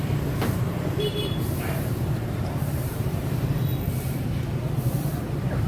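Steady low rumble of market background noise, with distant voices and a few small clatters on top.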